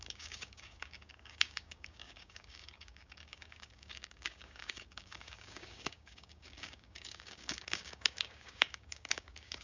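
Blue kami origami paper crinkling and rustling as fingers work the flaps of a folded cube into their pockets, with scattered sharp crackles that come thicker near the end.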